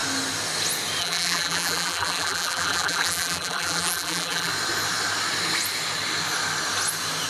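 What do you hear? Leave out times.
Dental drill running in a patient's mouth with the suction hissing: a steady high whine over continuous hiss, with many brief high rising chirps throughout.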